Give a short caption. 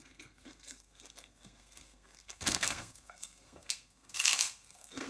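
A person eating rice by hand from a plate and chewing with her mouth close to the microphone.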